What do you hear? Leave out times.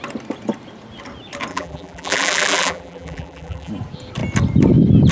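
Impact wrench run in about seven short bursts.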